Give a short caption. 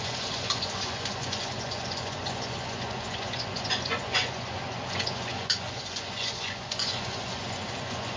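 Chopped garlic sizzling in hot oil in a metal wok, with a metal ladle scraping and clinking against the wok as it stirs.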